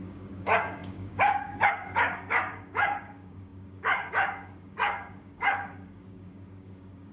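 German Shepherd barking repeatedly, about eleven sharp barks in two quick runs, over a steady low hum.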